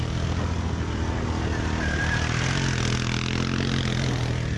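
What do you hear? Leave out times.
Arctic Cat 450 ATV engine revving up and down as the quad spins its wheels in mud and snow, with a rushing noise that swells each time the revs climb.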